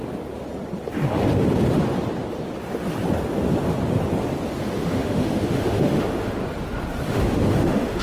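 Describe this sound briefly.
Shallow river water rushing and lapping, with wind buffeting the microphone in uneven swells.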